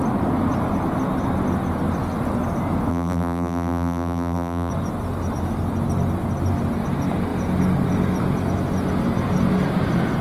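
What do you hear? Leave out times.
Steady low outdoor background rumble with a faint high chirring running through it.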